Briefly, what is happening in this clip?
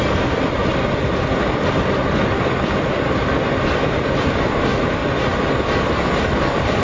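Heavy wind rush over the Honda CBR 125R's single-cylinder engine cruising at steady highway speed.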